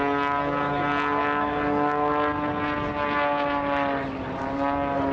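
Single-engine propeller aerobatic plane flying overhead: its engine and propeller make a loud, steady buzzing drone whose pitch dips slightly about four seconds in and then comes back.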